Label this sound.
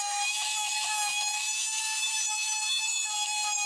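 rotary tool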